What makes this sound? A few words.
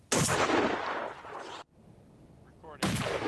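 rifle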